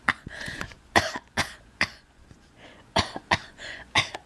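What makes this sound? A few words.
baby cough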